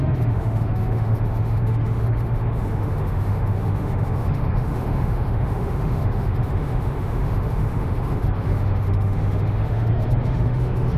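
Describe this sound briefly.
An Audi TT's engine heard from inside the cabin at speed on track: a steady low drone that rises and falls slightly with the throttle.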